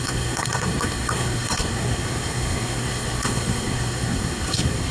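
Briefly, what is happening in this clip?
Push buttons on an ADJ Element QAIP LED uplight's control panel clicking under a finger as its menu is stepped through.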